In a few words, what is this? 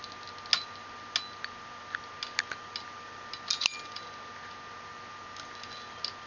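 bells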